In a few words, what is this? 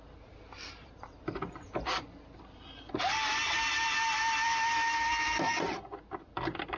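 cordless drill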